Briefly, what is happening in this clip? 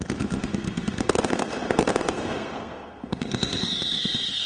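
Brothers Airboss II 100-shot barrage, a combination roman candle cake, firing rapid volleys of shots and bursts.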